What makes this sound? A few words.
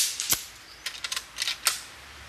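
air rifle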